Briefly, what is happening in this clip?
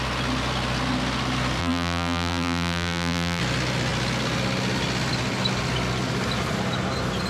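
Tractor diesel engine running steadily under load as it pulls a rotary tiller through dry rice stubble, churning it into the soil.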